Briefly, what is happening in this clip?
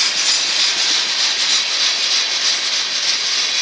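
Loaded crude-oil tank cars of a freight train rolling past, their steel wheels on the rails making a steady hiss.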